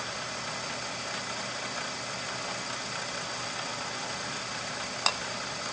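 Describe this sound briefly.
Milling machine running steadily, its spindle turning an end mill over a stainless steel workpiece, a constant mechanical hum and whir.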